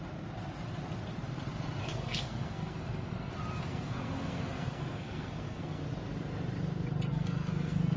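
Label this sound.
vehicle engine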